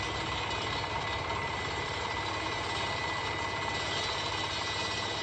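Asphalt cutter repowered with a Dongfeng single-cylinder diesel engine, running steadily under load as its saw blade cuts through asphalt: constant engine clatter mixed with the blade's steady grinding hiss.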